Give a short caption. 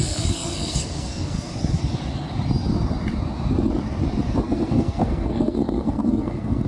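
Wind buffeting the microphone.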